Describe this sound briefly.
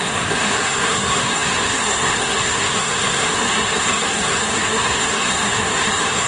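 Steady hiss with a faint steady hum: room tone with no distinct event.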